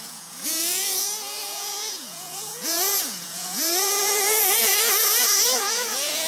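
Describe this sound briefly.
Small nitro engine of a Traxxas RC trophy truck driving, its pitch rising and falling again and again as the throttle is worked.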